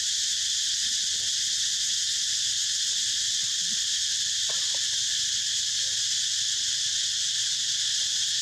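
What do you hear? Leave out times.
Dense insect chorus, a steady high-pitched drone that holds at one level without a break.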